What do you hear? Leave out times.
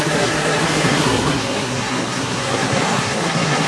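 Massey Ferguson 4290 Turbo tractor's turbo diesel engine running steadily while it drives cage wheels through a flooded rice paddy.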